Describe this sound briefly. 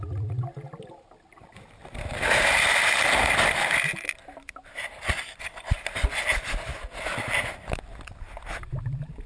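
Underwater sound picked up by a submerged camera.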